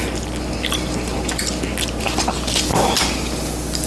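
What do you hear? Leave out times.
A person eating stir-fried crab close to the microphone.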